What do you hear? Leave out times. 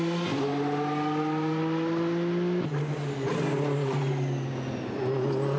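Isotta Fraschini Tipo 6 LMH Competizione's 3.0-litre V6 hybrid race engine at high revs.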